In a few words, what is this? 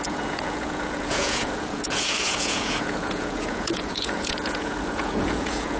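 sewing machine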